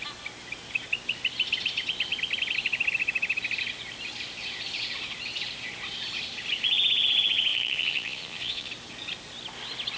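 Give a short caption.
Several birds calling.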